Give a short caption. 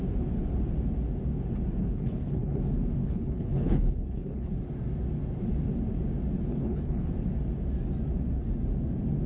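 Chevrolet Colorado Z71 pickup driving on a gravel road, heard from inside the cab: a steady low rumble of engine and tyres on gravel, with a few brief sharp knocks.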